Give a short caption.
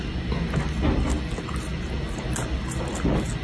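Close-miked eating sounds of a person chewing a burger and fries.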